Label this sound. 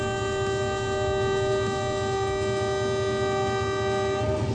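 train horn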